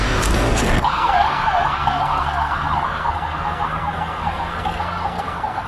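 Emergency vehicle siren in a fast yelp, its pitch rising and falling about two and a half times a second and slowly fading, starting after a loud low rumble in the first second.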